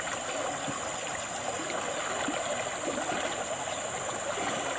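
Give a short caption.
Water in a pot bubbling steadily as it comes to the boil.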